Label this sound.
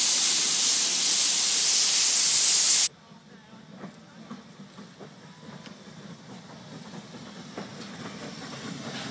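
steam train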